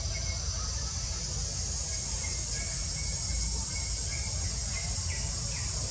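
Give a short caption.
A steady, high-pitched drone of insects with faint, short bird chirps over it and a low rumble of wind underneath.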